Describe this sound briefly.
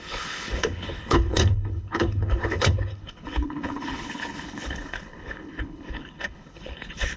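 Close-miked chewing of a mouthful of rolled omelette.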